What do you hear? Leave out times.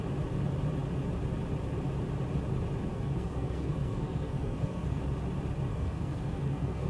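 DEFORT DEK-317-F glass electric kettle at a full rolling boil, water bubbling with a steady low rumble: the final "white key" stage of boiling.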